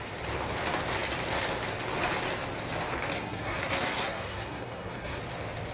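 Plastic packaging rustling and crinkling as clothes sealed in clear polybags are pulled out of a poly mailer bag, a busy crackle that eases off in the last couple of seconds.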